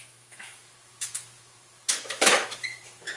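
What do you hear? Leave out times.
Tools and parts being handled and set down.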